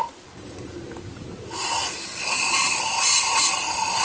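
Air blown by mouth through a blow tube into a drilled bolt hole in concrete, clearing out the drilling dust before the anchor goes in. It comes in about two seconds in as a hiss that swells in several strong puffs.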